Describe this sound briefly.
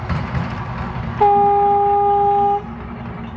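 Vintage diesel-electric rail motor with two Detroit Diesel 6-71 engines passing, its engines running and its wheels clicking over the rail joints, growing louder as it nears.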